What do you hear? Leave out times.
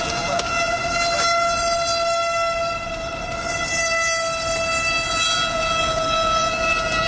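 An outdoor tornado warning siren sounding on one steady pitch, heard from inside a moving car over its road noise.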